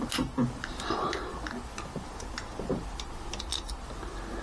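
Ratcheting wire crimper clicking as it clamps down on a connector: a sharp click about a third of a second in, then lighter clicks and tool-handling noises, over a low steady hum.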